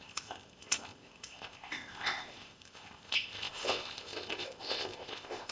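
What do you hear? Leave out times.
Close-miked mouth sounds of eating spicy-sauced octopus: repeated wet, crunchy bites and chewing.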